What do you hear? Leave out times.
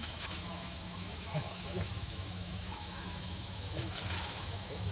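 Steady high-pitched insect chorus.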